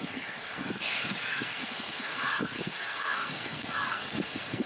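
Birds calling outdoors with short arched chirps, often in pairs, repeated several times, over light knocking and scraping of a spatula stirring curry in a cooking pot.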